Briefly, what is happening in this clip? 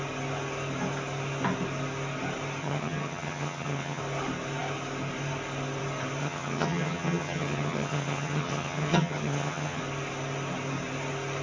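A steady mechanical hum with several constant low tones, broken by a few short light knocks here and there.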